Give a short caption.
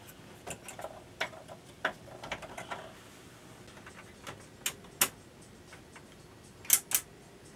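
Hands handling an opened HP 3457A multimeter's chassis and front panel on a workbench: scattered clicks, knocks and rustles of metal and plastic parts.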